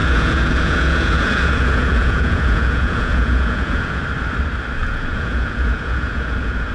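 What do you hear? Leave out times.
Honda CBR1000RR sportbike's inline-four engine under way, heard on the move with a strong wind rush.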